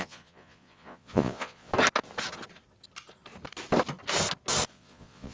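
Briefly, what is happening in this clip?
Irregular scraping, rubbing and clinking of hands and tools working loose the floor bolt under a van's sink cabinet, in short bursts with pauses between.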